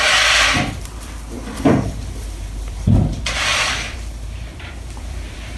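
Goats moving about on straw bedding in a wooden pen: rustling of straw, with two dull knocks about one and a half and three seconds in.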